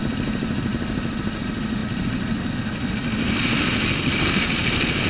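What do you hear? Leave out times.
Bell helicopter's engine and rotor running steadily in flight, heard from inside the cabin, with a thin high whine throughout.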